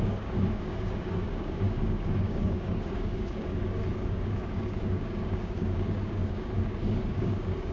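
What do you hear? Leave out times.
Bicycle rolling over paved sidewalk tiles, a steady low rumble of tyres and vibration picked up by a bike-mounted action camera.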